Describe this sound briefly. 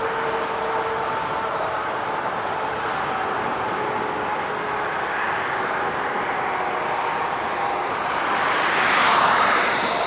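Distant jet engines of taxiing airliners, a steady hum with faint whining tones, over wind noise.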